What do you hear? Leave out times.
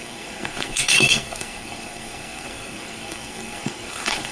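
Scattered clicks and taps with quiet stretches between them: typing on a computer keyboard, and cardboard trading-card boxes being handled, stacked and set down on a table.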